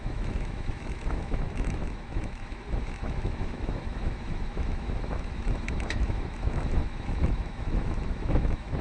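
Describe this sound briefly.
Steady wind rush buffeting the microphone of a camera riding on a road bicycle at speed.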